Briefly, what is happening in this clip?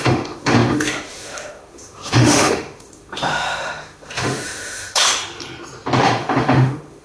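Close-up eating sounds from two people eating by hand: irregular wet slurps and mouth noises as stringy okra soup and starch are sucked off the fingers, with chewing in between.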